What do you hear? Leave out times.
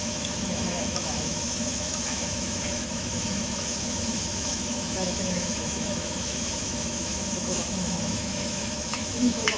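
Steady sizzle of food frying in a pan, with a few light clicks.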